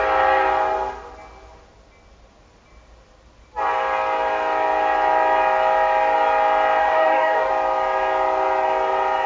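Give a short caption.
Norfolk Southern diesel locomotive's multi-chime air horn sounding a shorter blast.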